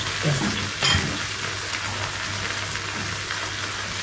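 Meat sizzling on an electric Korean barbecue grill plate, a steady hiss, with one sharp clink about half a second in.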